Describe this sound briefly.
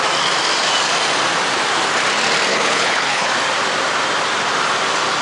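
City street traffic noise.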